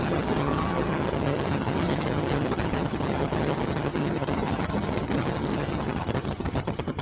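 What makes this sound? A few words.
firecrackers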